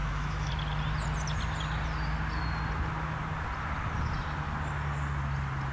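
Cessna Citation 525 business jet's twin turbofans running at low taxi power: a steady distant rush over a low steady hum. Small birds chirp now and then over it.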